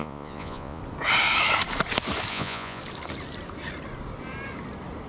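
Water sloshing against a fishing kayak, with a short splash about a second in followed by a few sharp knocks on the hull.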